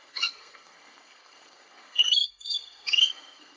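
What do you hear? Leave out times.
Rainbow lorikeet calling.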